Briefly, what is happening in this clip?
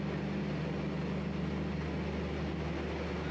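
Loud, steady machinery drone of an express train standing at the platform, from its electric locomotive and its power-and-generator car.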